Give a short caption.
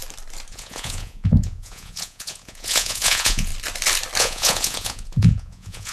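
Foil trading-card pack wrappers being torn open and crinkled, with cards handled, in a run of crackly rustling broken by a few dull thumps.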